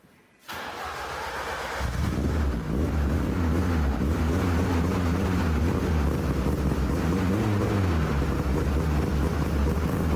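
Car engine running, heard at the exhaust tailpipe while sulfur hexafluoride is fed into its air intake. It starts abruptly about half a second in and is at full strength by about one and a half seconds in, with its note wavering up and down. The exhaust note is audibly changed by the heavy gas.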